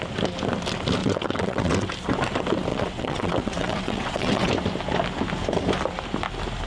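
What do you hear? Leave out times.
Range Rover Sport's tyres crunching and crackling over loose rocks and gravel at crawling speed, with a dense run of small irregular cracks and pops over the low, steady hum of the engine.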